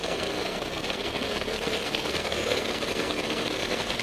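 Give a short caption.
Rental go-kart engine running hard, its pitch rising and falling through the corners.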